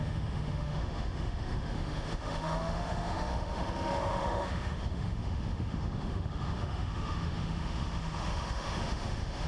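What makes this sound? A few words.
motorcycle engine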